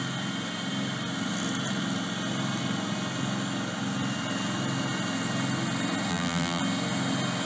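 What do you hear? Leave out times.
Ransomes Spider radio-controlled slope mower's petrol engine running steadily as it mows, with a regular pulsing beat, growing louder as it comes closer.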